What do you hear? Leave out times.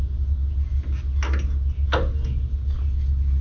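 Light metal clicks and clinks of brake pads and a spring-steel retainer being worked by hand into a truck's front disc-brake caliper: scattered single ticks.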